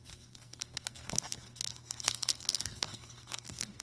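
Crinkling of a 2019 Topps Allen & Ginter trading card pack wrapper as it is handled and torn open at its crimped seam, in quick, irregular crackles.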